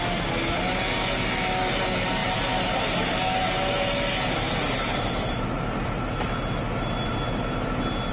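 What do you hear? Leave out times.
Fire apparatus engines running steadily at a fire scene, a loud low drone.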